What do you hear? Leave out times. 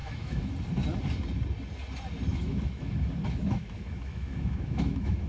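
Passenger train running, heard from inside a carriage at an open window: a steady low rumble of the wheels on the rails, with scattered sharp clicks as the wheels cross rail joints.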